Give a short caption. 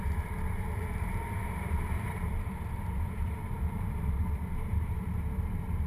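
Wind buffeting the microphone of a low, front-mounted action camera on a moving car, over steady tyre and road noise.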